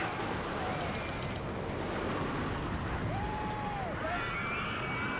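Wind rushing over the microphone on the Kingda Ka roller coaster, with riders yelling over it: one long held yell about three and a half seconds in, then several voices yelling together near the end.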